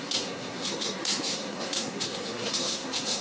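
Yellow Labrador puppy chewing and gnawing on a rope toy: short scratchy rasps about three times a second, with a few sharper clicks in the first two seconds.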